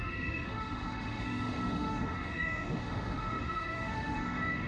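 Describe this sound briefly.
Ambulance two-tone siren alternating steadily between a high and a low pitch.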